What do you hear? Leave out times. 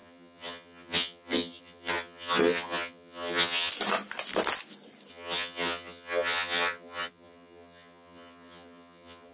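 Fluffy slime made from toothpaste and Fevicol PVA glue being squeezed, kneaded and poked by fingers: a run of sharp, sticky clicks and pops as air pockets burst.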